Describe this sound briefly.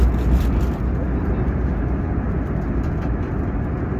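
Steady cabin noise of an Airbus A321neo airliner in flight: a constant roar of engines and airflow, strongest in the low end.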